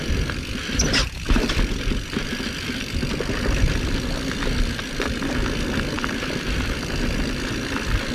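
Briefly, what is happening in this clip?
Mountain bike being ridden along a dirt singletrack trail: knobby tyres rolling over tacky dirt.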